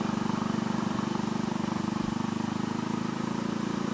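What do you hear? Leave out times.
Scooter engine running steadily at low speed.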